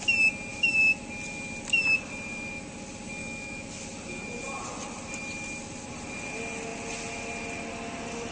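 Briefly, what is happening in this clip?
Steady hum of a CNC wheel-repair lathe running, with faint steady high whines.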